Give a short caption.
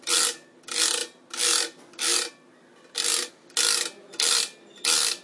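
A stringing awl dragged again and again across the strings of a freshly strung badminton racket to straighten and even out their spacing.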